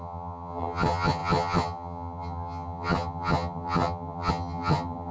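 Airsoft gun firing: a quick string of four shots about half a second in, then single shots at roughly two a second.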